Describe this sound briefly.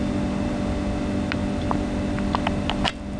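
Handling noise from a handheld camera.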